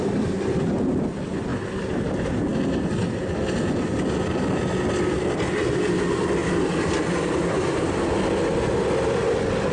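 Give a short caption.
Super Sport class racing powerboat engines running at speed: a loud, steady drone.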